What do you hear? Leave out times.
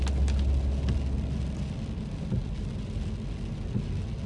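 Car cabin noise while driving on a wet road: a steady low rumble of engine and tyres.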